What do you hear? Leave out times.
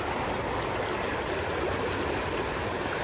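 Shallow creek riffle: fast water rushing steadily over rocks.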